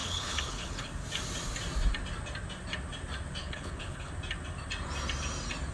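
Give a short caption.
Eluxa Swiss 8-day pendulum clock movement ticking quickly and evenly as its pendulum swings, faint.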